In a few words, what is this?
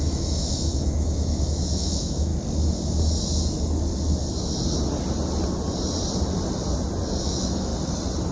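insects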